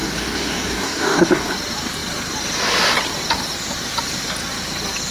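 Steady high chirring of insects, with a pair of sharp knocks about a second in and a few fainter clicks later.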